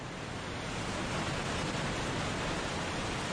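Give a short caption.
Waterfall pouring, a steady rush of noise.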